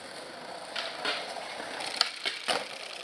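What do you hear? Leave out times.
Skateboard wheels rolling over concrete pavement, broken by several sharp wooden clacks of the board being popped and slapping back down on the ground.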